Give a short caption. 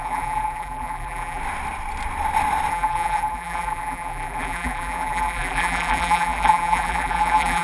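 Mountain bike riding down a dirt singletrack: wind on the microphone and a steady whir that swells and fades.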